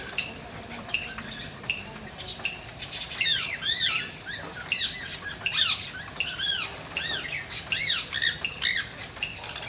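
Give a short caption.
Pet birds chirping and squawking over and over.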